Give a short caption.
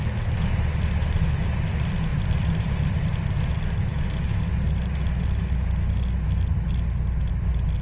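Heavy wind rush and rumble on a car-mounted camera as a 2003 Nissan Maxima runs at speed, with its engine note underneath.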